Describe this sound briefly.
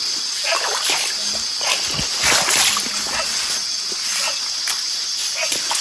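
Footsteps wading through a shallow, rocky stream: scattered sloshes, splashes and knocks of stones, over a steady high-pitched hiss.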